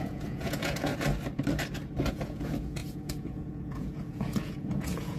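A spoon stirring thick icing in a bowl: irregular scrapes and light clicks, with one louder knock about one and a half seconds in, over a faint steady hum.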